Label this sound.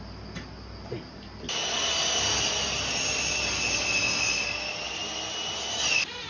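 power drill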